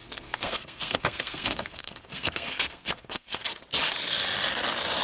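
A sheet of newspaper rustling and crinkling as it is held. About four seconds in, a knife blade slices through it with a steady rasping hiss: a paper-cutting test of a freshly sharpened edge.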